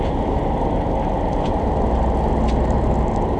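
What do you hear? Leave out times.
Steady low engine rumble from a fishing charter boat's engine running, with a few brief clicks.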